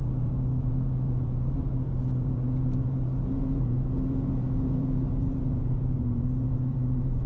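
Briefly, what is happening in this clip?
Car engine and road noise heard from inside the cabin while driving at a steady speed: an even, low drone that barely changes.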